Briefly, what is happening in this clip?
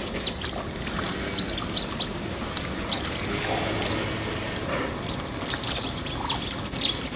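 Outdoor waterside ambience: small birds chirping on and off over a steady water-like rushing noise.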